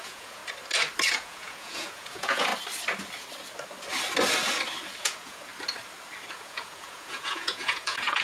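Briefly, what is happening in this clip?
Irregular clicks, clinks and knocks of small metal fittings and wooden lamp parts being handled and fitted together on a workbench.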